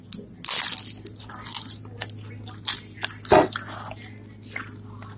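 Crunching bites and chewing of a puffed rice cake sandwich spread with peanut butter: a loud crisp crunch about half a second in, then several more crunches. A dull thump comes about three seconds in.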